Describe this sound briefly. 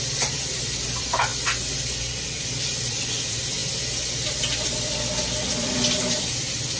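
Kitchen tap running steadily into a sink while canned chickpeas are rinsed, with a few light clicks and clatters.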